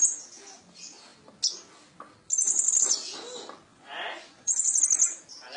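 Caged sunbird singing: short bursts of very high, rapid chattering trills about every two seconds, with softer, lower chirps between.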